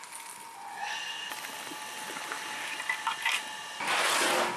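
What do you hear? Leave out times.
A metal shovel scraping and scooping ash out of a brick pit oven, with a few loud knocks.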